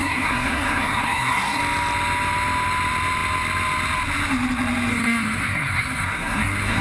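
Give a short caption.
Legend car's Yamaha four-cylinder motorcycle engine running hard at high revs, heard from inside the cockpit with road and wind noise. The note holds steady.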